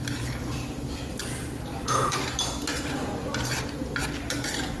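A string of light, separate clicks and clinks as a small metal pick and a raw egg's shell are handled, over a low, steady background hum.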